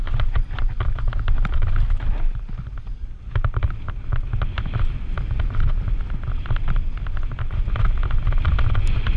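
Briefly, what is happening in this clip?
Santa Cruz Nomad full-suspension mountain bike descending rough dirt singletrack at speed: wind rumble on the helmet-mounted camera's microphone, with tyres on loose dirt and a steady clatter of knocks and rattles as the bike hits bumps.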